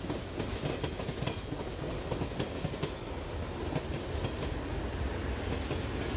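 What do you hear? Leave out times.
Freight train cars (covered hoppers and tank cars) rolling past at close range: a steady rumble of steel wheels on rail with clicking over the rail joints, and brief high-pitched wheel squeals now and then.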